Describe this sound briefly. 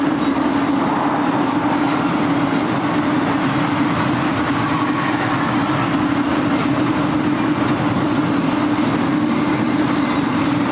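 Freight train cars rolling past with a steady rumble and wheel clatter.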